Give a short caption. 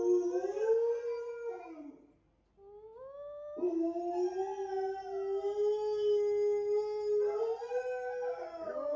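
Long, drawn-out wolf howls playing from a recording.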